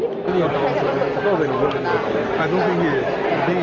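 Babble of many students chattering at once in a large lecture theatre, overlapping voices with no one speaker standing out.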